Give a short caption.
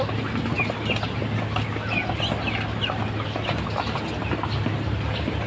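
Chickens clucking, with scattered short high chirps throughout.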